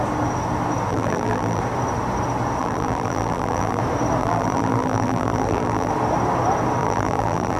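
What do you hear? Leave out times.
A steady high-pitched trill with an even pulse, over a low hum and a faint murmur of background noise.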